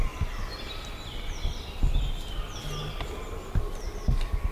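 Woodland birds singing: a run of quick high chirps and short falling whistles from several birds at once, with a few faint knocks underneath.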